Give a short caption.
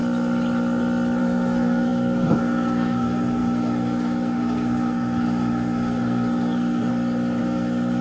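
Aquarium pump running with a steady electric hum and water trickling.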